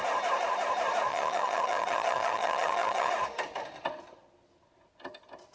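Freshly rebuilt White 160AX 386 cubic-inch six-cylinder gasoline engine cranking over on its starter for its first start, with a steady rhythmic chug, stopping suddenly about three seconds in. A few light clicks and knocks follow.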